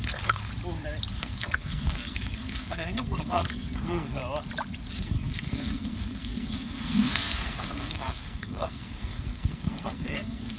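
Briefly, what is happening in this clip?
Hands groping through thick mud and shallow water, squelching and sloshing as they feel for fish.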